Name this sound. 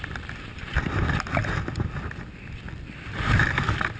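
skis on snow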